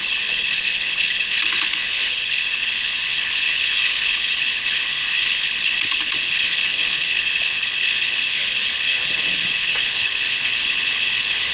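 Steady background hiss with a few small clicks in short clusters, about 2, 6 and 10 seconds in, from someone eating off-camera.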